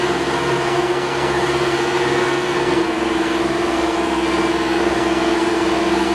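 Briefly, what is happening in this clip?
Marsh Master MM-2 tracked amphibious vehicle's engine running steadily at a constant speed while driving its hydraulic anchor installer.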